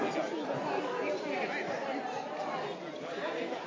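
A babble of several people talking over one another, with no single clear voice.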